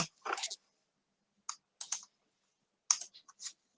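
The tail of a woman's goodbye, then a few scattered computer clicks in near-quiet: one just before two seconds in, a couple around two seconds, and a quick run of small clicks about three seconds in.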